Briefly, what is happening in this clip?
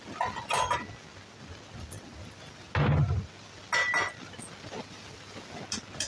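Kitchen dishes clinking and knocking: a few light clinks.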